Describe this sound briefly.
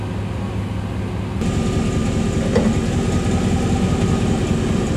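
GM pickup engine idling in first gear with the truck on stands, turning the driveshaft and wheels at a few miles an hour through the NP241 transfer case, which is priming its lubrication pump.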